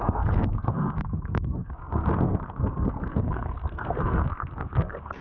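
Muffled churning and gurgling of surf water with the camera held underwater, with irregular bubbly crackles. Shortly before the end it opens out into the open hiss of breaking surf as the camera comes up out of the water.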